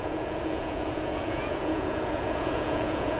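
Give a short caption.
Jet airliner engines running at low taxi power: a steady rushing noise with a hum, slowly growing louder.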